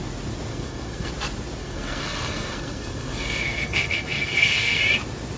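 Pencil marking on cardstock: a faint tick, a soft stroke, then a longer scratchy stroke of about two seconds with a thin high squeak through it, ending suddenly.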